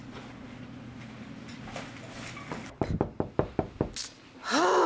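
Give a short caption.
A run of about six quick, sharp knocks or thumps.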